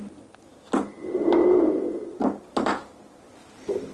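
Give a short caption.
A handful of sharp clicks and knocks from spring clamps and heavy cables being handled as a power inverter's leads are hooked onto battery terminals.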